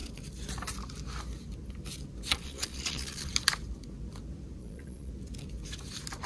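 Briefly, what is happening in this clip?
Pages of an old bound book being turned and leafed through by hand: a run of faint paper rustles, flicks and swishes.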